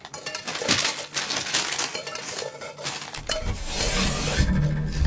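A large sheet of stiff brown paper rustling and crackling as it is unfolded and handled. About halfway through a low rumble joins in and grows louder toward the end.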